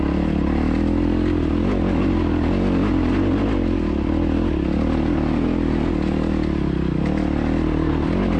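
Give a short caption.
Yamaha WR450F dirt bike's single-cylinder four-stroke engine running under way on a rocky trail.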